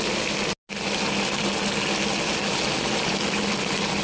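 Pot of pork stew (lechon paksiw) simmering, a steady bubbling hiss. The sound cuts out completely for a moment just under a second in.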